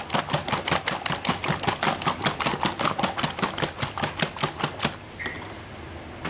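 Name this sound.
knife chopping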